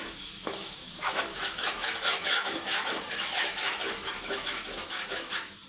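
Mutton frying in oil in a kadai on a low flame, sizzling. A metal spoon stirs and scrapes the pan bottom to keep the meat from sticking, in a run of quick scraping strokes that ease off near the end.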